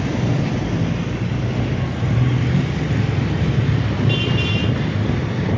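Motorcycle engine running steadily under road and wind noise while riding through traffic. About three and a half seconds in, two short high-pitched toots cut through.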